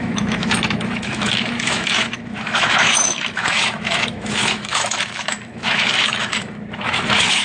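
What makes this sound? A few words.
rocks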